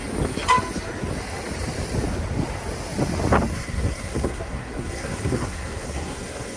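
Busy city street ambience: a steady rumble of traffic with passers-by, and a brief high chirp about half a second in.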